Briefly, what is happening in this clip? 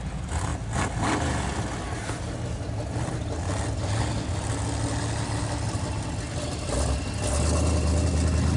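Rear-wheel-drive race car engines running and revving around a snow-covered ice track.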